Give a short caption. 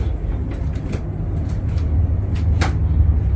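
Steady low machinery hum aboard a cruise boat, with scattered light clicks and knocks.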